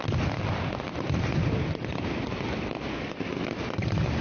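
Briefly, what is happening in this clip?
Aerial fireworks shells bursting overhead.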